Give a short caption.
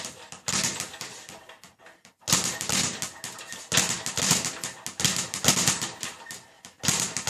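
Speed bag being punched, the bag knocking rapidly against its rebound platform in fast rattling runs.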